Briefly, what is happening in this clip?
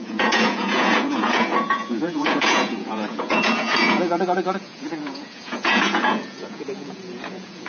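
Iron implement parts being stacked onto a motorcycle's carrier, clanking and clinking against each other and the metal frame in irregular knocks, some of which ring briefly.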